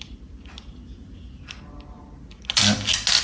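Light clicks of clam shells being handled and fitted together, with a louder clatter of shell on shell about two and a half seconds in.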